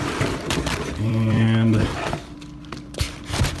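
Brown kraft paper wrapping crinkling and rustling as a heavy wrapped package is handled, with a short held hum from a man about a second in and a few light knocks near the end.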